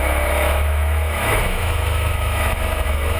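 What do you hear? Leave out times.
BMW R1200RT motorcycle's flat-twin boxer engine running under way, its note rising and falling again and again as the throttle is opened and closed through a series of bends, over a steady heavy low rumble.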